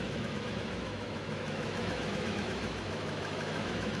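Toyota 1UZ-FE quad-cam V8 idling steadily with its air intake off, a hiss running over the engine note. The sound is 'a bit more nasty', a noise the owner hopes fitting the intake will quieten, putting it down to the idle stepper motor.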